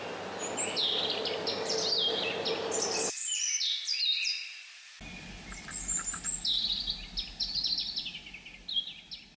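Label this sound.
birds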